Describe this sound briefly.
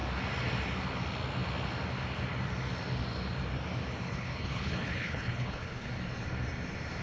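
Pilatus PC-12 NGX single-engine turboprop (Pratt & Whitney PT6) running with a steady turbine whine.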